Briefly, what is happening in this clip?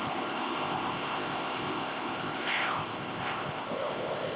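A steady whirring drone like a running workshop machine or fan.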